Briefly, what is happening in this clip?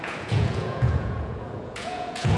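Kendo bout.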